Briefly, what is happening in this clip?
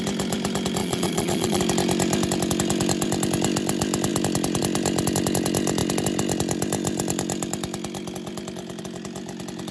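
Husqvarna 560XP two-stroke chainsaw with a modified muffler running steadily.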